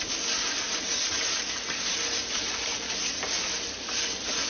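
Gloved hands tossing and squeezing oiled, seasoned raw chicken wings in a mixing bowl: a continuous rustling and squishing of plastic gloves and oily meat.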